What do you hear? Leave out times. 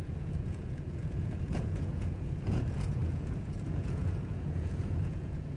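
A car driving along an unpaved dirt road, heard from inside the cabin. The engine and tyres make a steady low rumble on the loose surface, with scattered small ticks.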